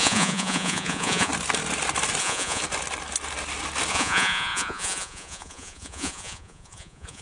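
Plastic takeout bag crinkling and rustling as hands dig through it. The rustling dies down about five seconds in.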